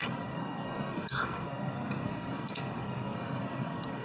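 A few faint clicks from small e-cigarette parts being handled, a cartomizer being fitted onto a 510 battery: two sharper clicks in the first second and a half, then two fainter ticks.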